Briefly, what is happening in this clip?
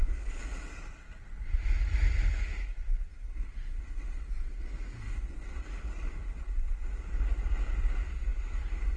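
Wind buffeting a head-mounted GoPro's microphone during a snowboard run.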